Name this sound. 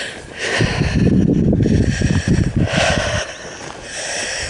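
wind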